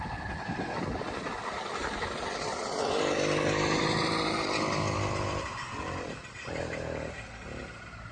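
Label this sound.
motorized bike engine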